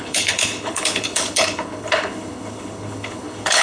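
Several light metallic clicks and taps as steel screws are handled and set into the holes of a power wheelchair's metal seat frame, then a short rustle near the end.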